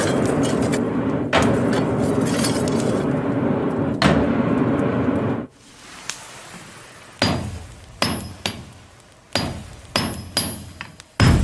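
Blacksmith's hammer striking hot steel on an anvil, about eight ringing blows spaced irregularly. Before them, for the first half, a steady low drone with a few heavy hits that cuts off suddenly.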